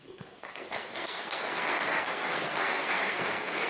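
Audience applauding in a lecture hall, the clapping building up about a second in and then holding steady.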